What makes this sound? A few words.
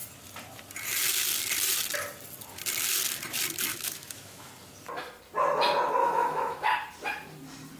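dog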